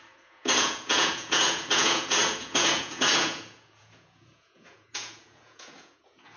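Workshop work sounds: a quick, regular run of about eight noisy strokes, roughly three a second, then a few scattered fainter knocks.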